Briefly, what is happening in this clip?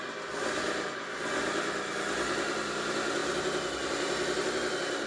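Simulated diesel engine sound from a 1/14-scale RC hydraulic dozer's sound module, played through the speakers on both tracks. The engine note runs on steadily and swells and eases as the joystick drives the tracks and the dozer turns in place.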